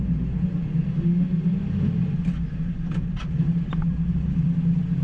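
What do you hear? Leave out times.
Engine of a 1952 Ford F-8 truck running steadily under way, heard from inside the cab as a loud, even drone.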